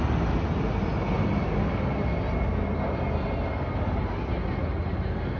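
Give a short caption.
Engines of military parade machinery passing: a steady, loud low drone that swells and fades.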